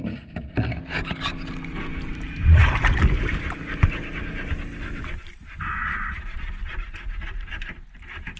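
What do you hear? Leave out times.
Hand scraper rasping across a boat hull underwater, scraping off marine growth in runs of strokes that stop and start.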